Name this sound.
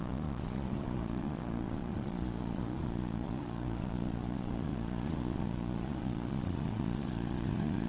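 engine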